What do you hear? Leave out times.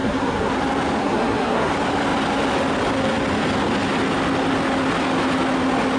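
Train running through the station with a loud, steady rumble.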